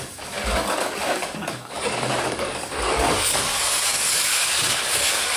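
Styrofoam packing rubbing and scraping against the inside of a cardboard box as it is slid out, with a couple of dull thumps.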